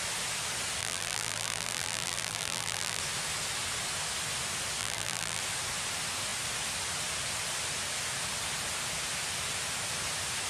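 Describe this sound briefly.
Steady, even hiss of outdoor ambient noise, like distant rushing water or wind, with no clear events.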